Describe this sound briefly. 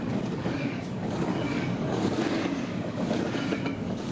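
CSX intermodal freight train's double-stack container cars rolling past, their wheels clacking steadily over the rail joints.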